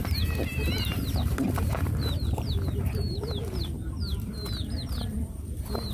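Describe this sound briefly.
Birds chirping.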